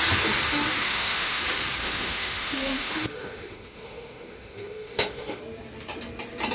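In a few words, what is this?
frying batter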